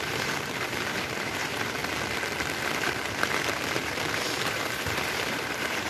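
Heavy rain falling steadily on a wet road, an even hiss that does not let up.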